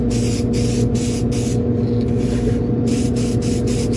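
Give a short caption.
Krylon matte sealer aerosol can spraying in many short hissing pulses with brief pauses between runs, over a steady low hum.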